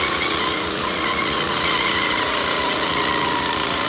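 Vintage Harley-Davidson V-twin motorcycle engine running steadily at low speed.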